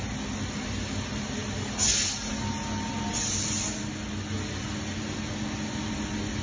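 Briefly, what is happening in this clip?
A running Amada HD8025NT CNC press brake gives a steady mechanical hum.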